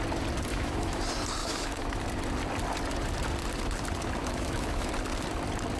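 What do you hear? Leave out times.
Water sloshing around a small open fishing boat: a steady rushing noise.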